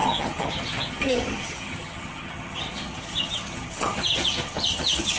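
Young chicks peeping in short, high notes, coming thick and fast from about three seconds in. A lower call comes about a second in, and there are a few light knocks.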